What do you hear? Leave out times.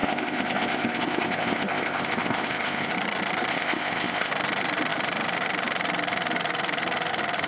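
British Seagull two-stroke outboard motor running steadily in a test tank.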